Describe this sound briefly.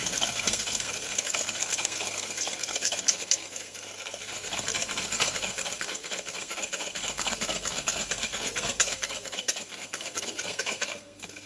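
Wire balloon whisk beating a dressing in a large stainless steel bowl, working the oil in: a rapid, continuous clatter of the wires against the metal.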